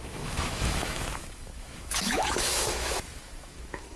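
A small walleye being let go back into the ice hole: a short watery splash and dripping about two seconds in, lasting about a second.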